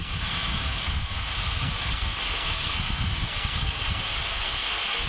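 Steady hiss of steam escaping around the cylinders of a standing GWR Saint-class 4-6-0 steam locomotive, No. 2999, with wind gusting and rumbling on the microphone.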